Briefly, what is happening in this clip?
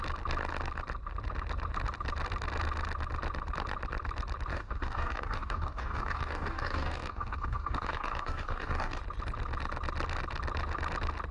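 Inboard engine of a motorised outrigger fishing boat running steadily under way, a fast even pulsing with a steady whine over it.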